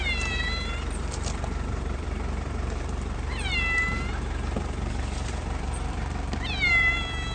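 A cat meowing three times from inside a pet carrier: long drawn-out meows, each starting high and falling, a few seconds apart, over a steady low rumble.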